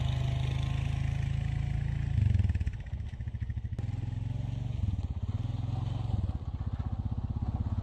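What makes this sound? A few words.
ATV engine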